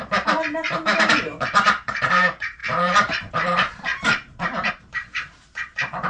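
Domestic mallard-type ducks quacking close by, a busy run of short calls several to a second, with a brief lull about five seconds in.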